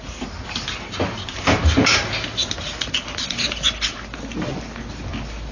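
Pug puppies scuffling in play on a rug: scattered light scratches and taps of paws and claws, with one sharper click about two seconds in.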